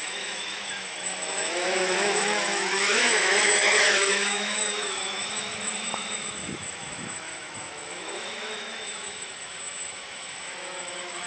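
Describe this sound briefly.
Walkera Hoten-X quadcopter's brushless motors and propellers whining in flight, with a steady high-pitched tone over the buzz.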